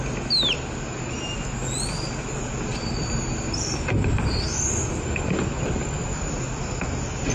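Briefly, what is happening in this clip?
Plastic baby toys knocking and clattering on a wooden shelf as a white-faced saki monkey handles them.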